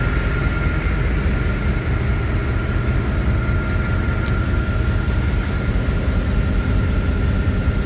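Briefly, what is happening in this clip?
Ship's engine room machinery heard muffled through the control room walls as a steady low drone with a faint thin whine.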